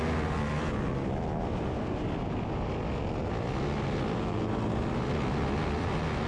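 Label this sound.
kart engine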